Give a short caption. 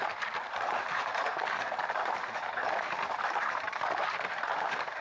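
Footsteps crunching in snow and ice at a steady walking pace.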